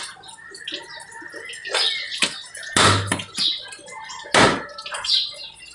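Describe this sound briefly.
Knife scraping the scales off a large fish, a series of sharp, scratchy strokes at an uneven pace, some loud and some light.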